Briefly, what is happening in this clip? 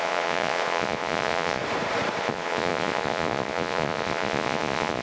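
Ship's engine-room machinery running: a loud, steady noise with a few faint steady tones in it.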